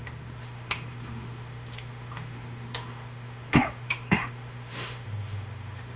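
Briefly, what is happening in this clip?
Metal spoon clicking and scraping against a ceramic bowl of hardtack crackers in milk, with chewing: several short, sharp clicks.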